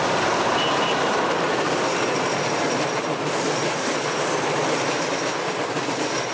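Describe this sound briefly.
A train running past, its wheels and running gear making a loud rumble.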